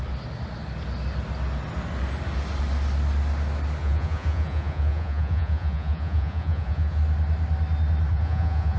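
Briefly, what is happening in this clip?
Norfolk Southern freight diesel locomotives approaching with a low, steady engine rumble that grows gradually louder as the intermodal train draws near.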